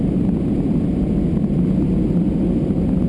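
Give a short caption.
Inside the cabin of a BMW F31 320d on track: its four-cylinder diesel runs under hard acceleration along with heavy road and wind noise.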